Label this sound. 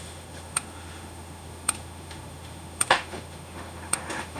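strobe light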